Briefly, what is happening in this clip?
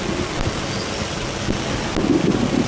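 Steady background noise of a busy room, broken by three sharp clicks.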